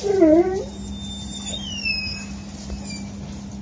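A domestic turkey gives one short call about half a second in, dipping and then rising in pitch, followed by a few thin, high whistling notes that fall in pitch, over a steady low hum.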